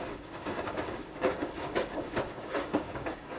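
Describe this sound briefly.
Hoover Dynamic Next front-loading washing machine turning its drum during the wash phase: the wet fleece throw and cushion covers tumble and slosh in the water with many quick knocks and thuds.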